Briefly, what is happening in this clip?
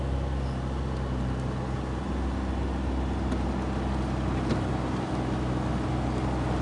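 Bobcat E32 mini excavator's diesel engine running steadily while the machine is operated.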